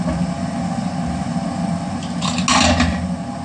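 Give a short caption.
Kitchen utensils and containers being handled and set down.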